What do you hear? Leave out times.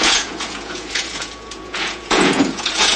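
Rummaging and clattering as a room is searched: irregular knocks, bumps and shuffling of objects and cupboard doors.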